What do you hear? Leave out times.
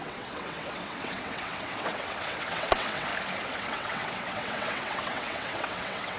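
River water rushing and splashing around a stone bridge pier, a steady rushing hiss.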